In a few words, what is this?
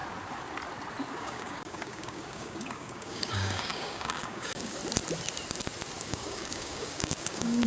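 wood fire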